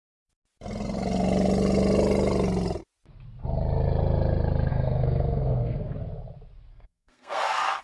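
Elephant calling: two long, low calls of two to three seconds each, the second sinking in pitch as it fades out.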